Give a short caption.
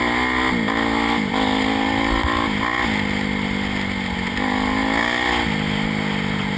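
Dirt bike engine being ridden hard off-road, its pitch rising and falling over and over as the throttle is opened and closed, with sharp knocks and clatter from the bike hitting bumps. Heard from the rider's helmet camera.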